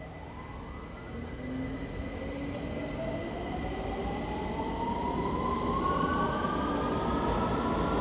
Highbury & Islington Underground Station, London, UK - Tube trains and eerie wind whistles in the tunnel
I guess these whistling sounds are caused by train created winds blowing through something flute-like in the tunnel. It's impossible to see but it does correlate with the trains entering and leaving the station. Somewhat eerie. Nobody else seems to pay it any attention though.